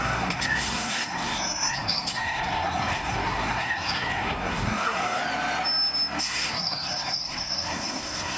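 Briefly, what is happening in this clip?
Komatsu D58E crawler bulldozer's diesel engine running while its steel tracks clank and squeal as it moves.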